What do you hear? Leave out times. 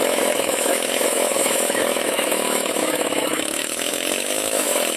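Small engine of a homemade scrap-built helicopter running and driving its rotor, its pitch wavering up and down as the speed changes.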